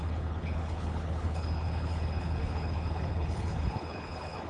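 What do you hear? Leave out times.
Centaur wireless phosphine sensor beeping as it is switched on.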